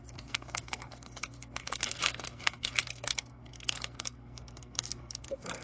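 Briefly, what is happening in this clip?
Foil wrapper of a trading card pack being torn open and crumpled by hand.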